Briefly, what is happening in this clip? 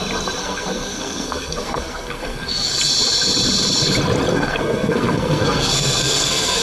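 Scuba diver breathing through a regulator underwater: a hiss on each breath in.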